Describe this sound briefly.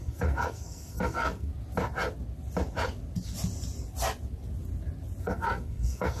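Kitchen knife cutting cooked chicken breast into small pieces on a plastic cutting mat.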